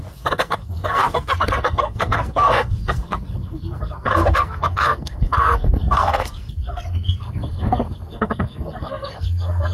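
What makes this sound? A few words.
chicken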